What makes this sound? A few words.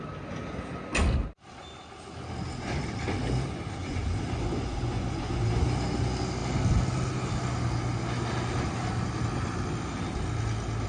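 diesel engine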